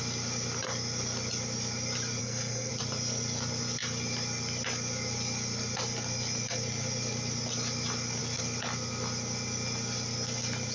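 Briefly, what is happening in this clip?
Clear vinyl pouch crinkling and ticking as it is handled and turned right side out: scattered sharp clicks.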